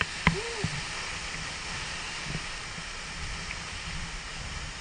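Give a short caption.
Waterfall water rushing and splashing around a helmet-mounted action camera, a steady hiss with water washing against the camera.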